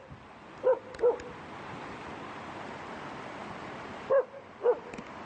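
An animal barking in five short, sharp barks, singly and in quick pairs, with pauses of a few seconds between, over a steady background hiss.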